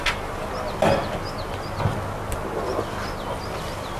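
A few sharp knocks or snaps, the loudest about half a second in, over small birds chirping in woodland.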